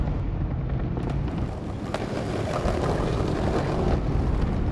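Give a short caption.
Outdoor ambience of a busy paved city square: wind buffeting the microphone with a low rumble, faint distant voices and a few sharp clicks.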